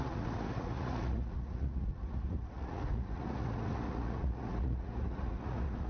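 Honda NSX's V6 engine running at low, steady revs, heard from inside the cabin while the car rolls along slowly.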